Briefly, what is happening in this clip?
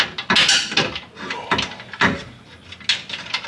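Irregular metallic clicks and knocks from an aluminum transfer case skid plate and its hardware being shifted and worked into place against a vehicle's underside.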